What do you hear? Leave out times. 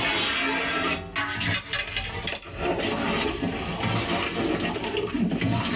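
Thick liquid sloshing and splashing in a large metal cooking pot as it is stirred with a long ladle.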